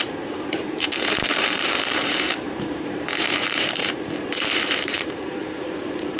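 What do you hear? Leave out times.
Stick-welding arc from an Arc200 inverter welder burning a water-dipped 3.2 mm electrode, crackling in stop-start bursts as the arc is struck and restruck, with two sharp ticks. The jerky, sputtering arc comes from the wet flux coating cracking.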